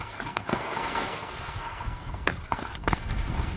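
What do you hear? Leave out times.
Skis scraping across snow, with several sharp clacks.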